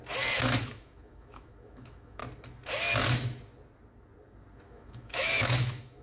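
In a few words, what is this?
cordless drill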